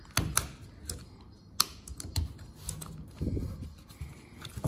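Irregular small clicks and taps of a thin wire spring clip against a plastic mirror-glass backing plate as it is worked back into its holder by hand.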